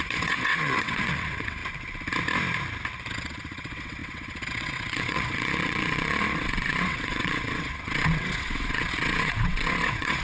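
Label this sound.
ATV engine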